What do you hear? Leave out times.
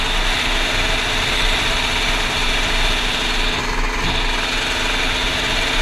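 Yamaha YZ two-stroke dirt bike engine running under way.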